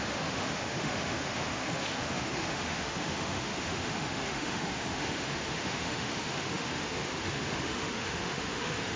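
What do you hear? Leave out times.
Waterfall pouring into a rock pool: a steady, dense rush of falling water.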